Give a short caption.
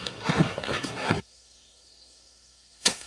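Movement through forest undergrowth: a burst of rustling and snapping that cuts off suddenly.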